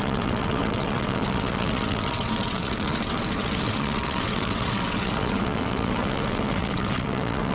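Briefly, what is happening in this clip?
Tractor engine running steadily, driving a Mech Maxx TSG61 stump grinder through the PTO shaft while its cutter wheel grinds into a stump.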